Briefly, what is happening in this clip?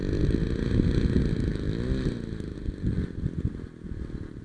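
Heavy wind rumble and buffeting on the microphone, with a radio-controlled Yak 55 model plane's petrol engine running underneath.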